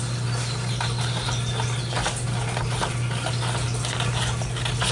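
Scissors cutting through a folded sheet of thin printer paper: faint, irregular snips, over a steady low hum.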